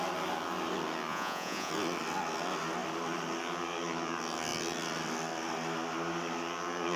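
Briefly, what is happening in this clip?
Motorcycle engines held at high revs as riders circle the wooden wall of a well-of-death pit, the pitch rising and falling over and over as they run around the drum.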